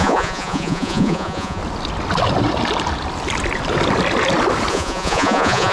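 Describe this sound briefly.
Paddle strokes from an inflatable kayak.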